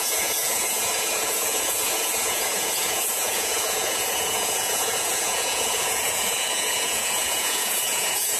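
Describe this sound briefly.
Electric stand mixer beating cake batter.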